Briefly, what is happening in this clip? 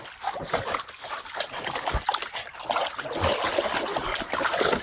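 Staffordshire bull terriers splashing and sloshing water in a plastic paddling pool as they lunge at a ball, with the dogs' own excited vocal sounds mixed in.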